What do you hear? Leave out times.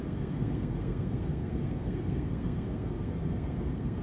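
Airliner cabin noise in flight, heard from a window seat: a steady, deep drone of the jet engines and rushing airflow.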